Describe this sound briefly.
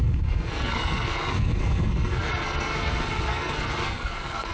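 Rusi KR 125 dirt bike's 125 cc engine running under way, its pitch rising and falling with the throttle, with heavy rumbling from wind on the microphone.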